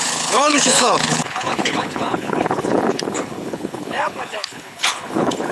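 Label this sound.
tractor engine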